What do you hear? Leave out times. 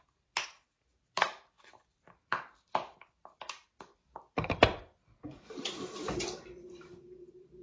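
Small objects being handled: a string of short sharp clicks and knocks.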